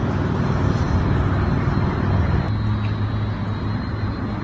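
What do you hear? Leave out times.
Steady road traffic noise from passing cars.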